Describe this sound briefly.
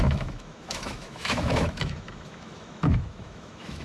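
Camping gear being handled: a string of dull thumps and knocks with rustling between them.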